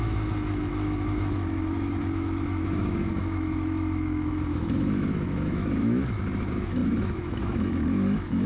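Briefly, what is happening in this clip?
Kawasaki KX500's two-stroke single-cylinder engine running under way, its revs mostly steady.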